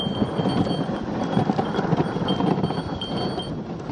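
Dog sled gliding over hard, icy snow: the runners scrape and rattle steadily with a constant run of small knocks, and a thin high ringing comes and goes over the top.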